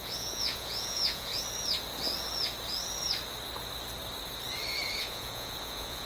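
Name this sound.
bird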